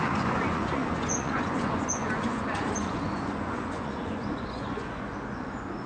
The Poplars Roseworth Avenue The Grove Yonder Cottage
Fencing contains the laurel bush gloom
The bursting twisted tracery of tree bark
A dog sniffs the gate post
Cyclist chat within the pulse of traffic
North East England, England, United Kingdom, 24 February 2021